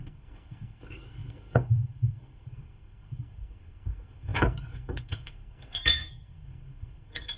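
Metal clinks and knocks from handling a chrome motorcycle fork tube and setting it into a bench vise, with one loud ringing metal clink about five and a half seconds in.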